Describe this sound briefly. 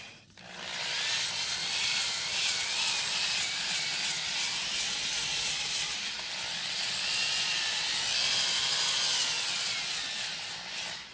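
Handheld power tool spinning a sanding drum against a wooden instrument neck, sanding its profile.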